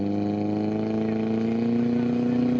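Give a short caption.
Off-road 4x4 engine revving hard under load, as on a steep climb out of water.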